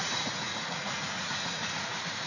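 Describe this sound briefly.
Coal hopper cars of a CN freight train rolling past on the rails, a steady rolling noise that slowly fades.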